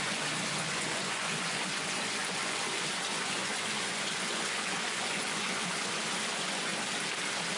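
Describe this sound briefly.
Water spouts pouring into a garden fish pond: a steady, unbroken splashing.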